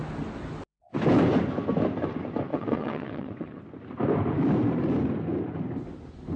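Close thunder in a heavy thunderstorm: a sudden loud crack about a second in that rolls into rumbling and fades, then a second surge of rumble about four seconds in, over the hiss of rain.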